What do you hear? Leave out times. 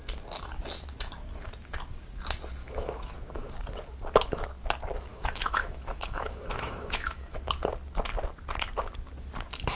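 Close-miked eating: biting into and chewing pieces of chicken in spicy red curry, with many short, wet mouth clicks and smacks at an irregular pace.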